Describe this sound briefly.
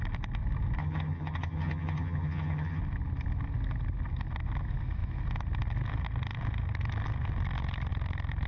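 ATV (quad) engine running at a steady trail-riding pace, heard through a camera mounted on the machine's front rack, with a heavy, steady low rumble.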